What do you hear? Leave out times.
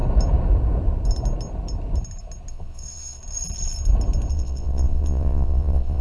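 Wind buffeting the microphone with a steady low rumble. Over it, a spinning reel's drag clicks in short spurts as a hooked redfish pulls line.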